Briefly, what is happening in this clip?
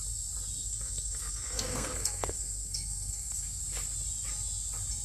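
Steady high-pitched insect chirring over a low rumble, with scattered soft knocks and rustles.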